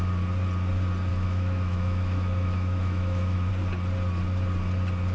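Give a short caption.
Tractor engine running steadily under load while pulling a disk, heard from inside the cab as a constant low drone.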